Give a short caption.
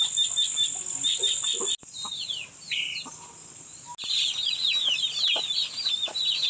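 Chicks peeping in quick, falling-pitched chirps over a steady high insect drone.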